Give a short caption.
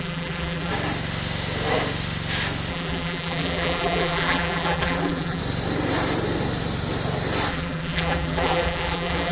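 Pressure washer lance spraying a jet of water onto metal road signs.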